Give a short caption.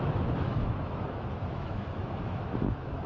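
Steady rush of a fast-flowing river running over rocks, with a couple of brief knocks.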